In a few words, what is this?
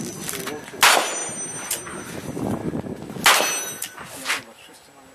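gunshot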